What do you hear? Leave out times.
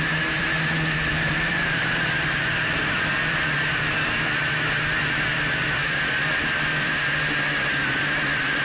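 FPV quadcopter's electric motors and propellers whining steadily, heard up close on board, the pitch wavering slightly with the throttle as it climbs.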